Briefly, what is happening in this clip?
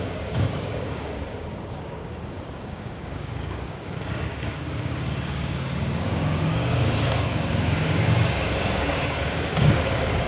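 Buell XB12STT Lightning Super TT's air-cooled 1203 cc V-twin running as the motorcycle is ridden.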